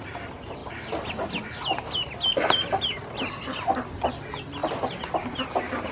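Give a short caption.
Ducklings peeping nonstop in rapid, high, falling chirps, with a few lower clucking calls from a hen mixed in.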